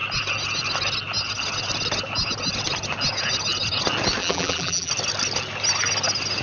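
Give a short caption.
Common cuckoo chick begging in a reed warbler nest.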